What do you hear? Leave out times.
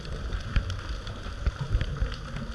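Scuba diver breathing through a regulator underwater.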